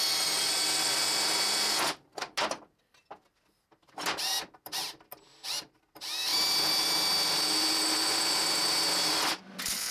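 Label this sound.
drill, welder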